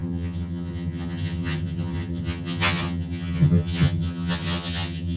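Waxed paper crinkling and crackling in irregular sharp bursts as it is handled around a freshly baked sponge sheet, with a brief low sound about three and a half seconds in.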